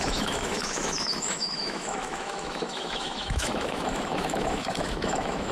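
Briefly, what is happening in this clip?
Hardtail e-mountain bike rolling down a dirt singletrack: tyres crunching over soil and roots.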